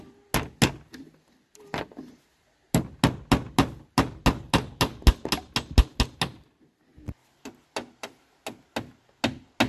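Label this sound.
strikes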